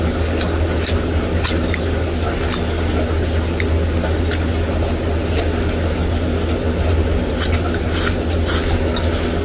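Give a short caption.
Pocket knife slicing chips off a block of basswood: a run of short, irregular cuts and snicks while the waste wood is roughed away. A steady low hum lies underneath.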